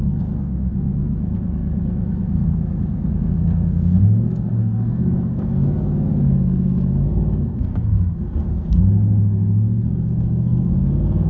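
Car engine accelerating under load, heard from inside the cabin. Its pitch climbs, drops at a gear change about seven and a half seconds in, then climbs again. The engine is running on a fuel pump that the owner judges to be going bad, losing pressure under load.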